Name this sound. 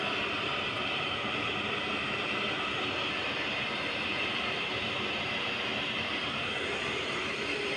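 machinery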